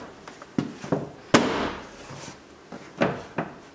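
A hand striking a plastic door trim panel to snap its push-in retaining clips into a 1996 Ford F-150 door: about six sharp knocks at uneven intervals, the loudest about one and a half seconds in.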